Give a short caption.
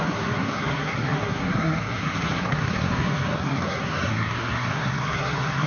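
Kubota DC70 rice combine harvester running under load while cutting, its diesel engine and threshing machinery a steady drone.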